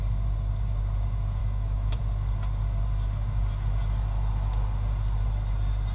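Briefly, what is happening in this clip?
Steady low rumble of outdoor background noise, with faint distant voices and a few short sharp clicks.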